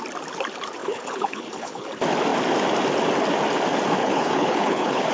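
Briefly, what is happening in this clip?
Shallow river water trickling and gurgling over rocks, with scattered small plinks.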